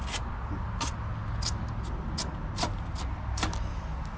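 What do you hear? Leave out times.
Hands working inside an air-conditioning condenser's electrical compartment: a string of sharp clicks, small knocks and scrapes as nesting debris and parts are handled, over a steady low rumble.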